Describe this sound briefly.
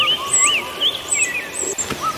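Several birds calling together.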